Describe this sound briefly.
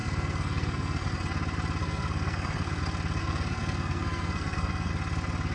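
Wood-Mizer LX25 portable sawmill's engine running steadily at a constant speed, with no change in pitch or load.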